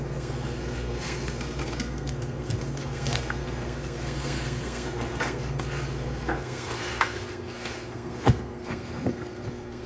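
Soaked grout sponge being squeezed and pressed by a gloved hand in a tub of thick foamy cleaning paste: wet squelching and crackling foam, with several sharp wet pops in the second half. A low background hum cuts off about six seconds in.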